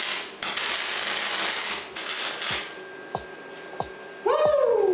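Flux-cored MIG welding arc crackling and sizzling in three runs over the first two and a half seconds, then stopping. A few sharp clicks follow, and a falling tone sweeps down just before the end.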